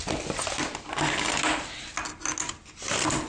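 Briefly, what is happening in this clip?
Plastic LEGO bricks clattering and knocking as the model is handled and turned over.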